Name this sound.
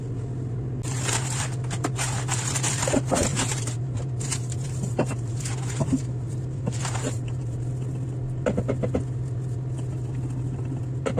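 rolling pin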